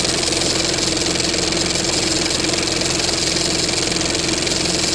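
A steady mechanical running noise with a constant hum and tone, starting abruptly and holding an even level.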